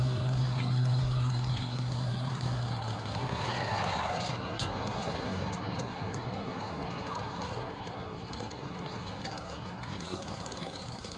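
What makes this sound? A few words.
engine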